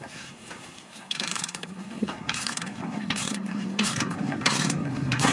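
Socket ratchet clicking in short bursts, about six back-and-forth strokes, as it tightens an exhaust flange bolt at a new muffler. A low steady hum runs underneath from about one and a half seconds in.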